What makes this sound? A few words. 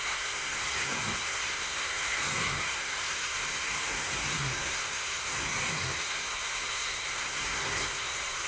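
power drill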